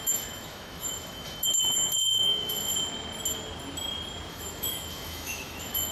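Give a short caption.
Small metal bells jingling and ringing in a run of light strikes, each tone ringing on after it is struck.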